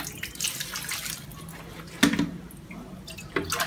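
Water splashing as it is scooped with a plastic bowl and poured over a cloth on a concrete washboard sink, with a louder splash a little past halfway and another near the end.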